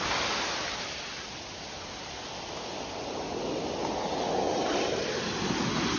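Ocean surf breaking and foamy wash running up over the sand, the hiss swelling louder through the second half, with wind rumbling on the microphone near the end.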